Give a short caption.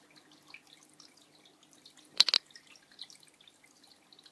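Water from a small home-made vivarium waterfall dripping and splashing into a shallow tray in irregular, quick drips, with a faint steady low hum beneath.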